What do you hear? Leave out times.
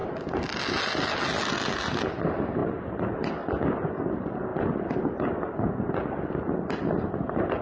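Many fireworks and firecrackers going off together: a constant rattle of bangs and cracks.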